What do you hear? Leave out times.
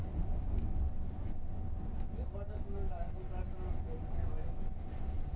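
Cabin noise of a Volvo B11R sleeper bus cruising on the highway: a loud, steady low road-and-drivetrain rumble with a faint steady hum above it. People talk briefly a few times in the background.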